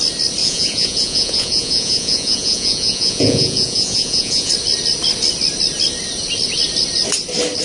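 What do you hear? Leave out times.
An insect, cricket-like, chirping in a rapid, even, high-pitched pulse without a break.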